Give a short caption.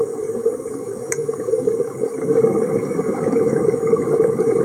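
Underwater sound picked up through a dive camera's housing: a steady low rush.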